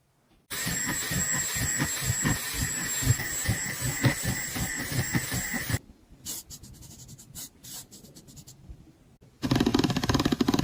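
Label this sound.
drill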